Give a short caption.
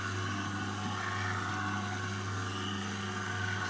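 Boilie dough mixer running steadily: a low hum as its spinning shaft with six arms churns the dough around the pot.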